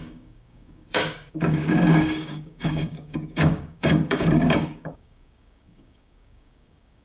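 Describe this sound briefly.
Rusty parts of an antique cast-iron slicer being handled, with a few sharp metal clicks and knocks.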